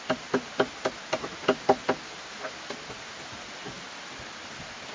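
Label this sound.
knocking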